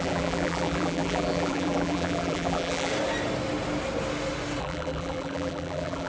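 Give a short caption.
Empty freight wagons of a train rolling past on the rails, the wheels and cars running steadily.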